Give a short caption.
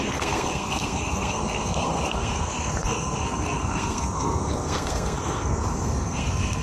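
Water sloshing and a fishing net being handled at the edge of a flooded river, over a steady low rumble, with a pulsing high trill that comes and goes in stretches and a couple of short bursts of rustling and splashing.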